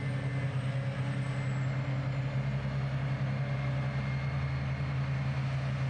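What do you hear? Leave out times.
New Holland FR650 self-propelled forage harvester chopping grass: a loud, steady heavy engine drone with a thin high whine above it, with the tractor and silage trailer running alongside.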